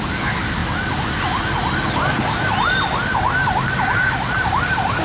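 A siren in a fast yelp, its pitch dipping and rising about three times a second. It starts about half a second in and stops shortly before the end, over a low steady rumble.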